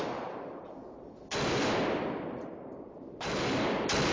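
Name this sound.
rifle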